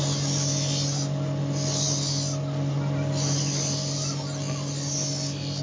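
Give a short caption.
Steel sword blade being ground against a spinning abrasive wheel: rasping passes with short gaps over the steady hum of the grinder's motor, turning continuous and louder.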